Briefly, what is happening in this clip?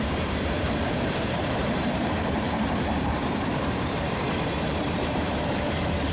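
Manifest freight train's cars (tank cars, boxcars, centerbeam flatcars) rolling past at close range: a steady rumble and clatter of steel wheels on the rails.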